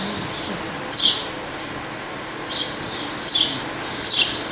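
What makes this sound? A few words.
bird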